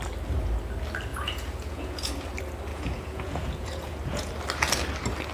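Crisp pani puri shells being cracked open and dipped into a bowl of pani, with small splashes, drips and crackles. The loudest crackles come a little after four and a half seconds in, over a steady low hum.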